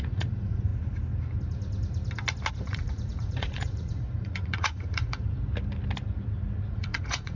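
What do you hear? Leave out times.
5.56×45 mm cartridges being pressed one at a time into a rifle magazine.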